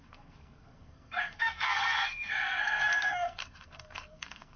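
A loud animal call of about two seconds, in two parts, starting about one and a half seconds in; then, near the end, the plastic layers of a Rubik's cube clicking as they are turned by hand.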